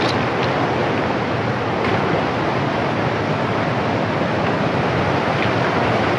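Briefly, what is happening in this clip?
Fast, swollen mountain stream rushing over rocks.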